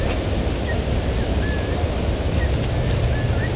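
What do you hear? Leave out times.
Outdoor bush ambience.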